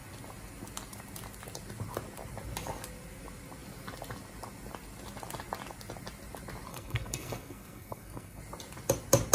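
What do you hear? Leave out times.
Metal ladle stirring thick bilo-bilo in a stainless steel pot, with light scattered clinks and scrapes.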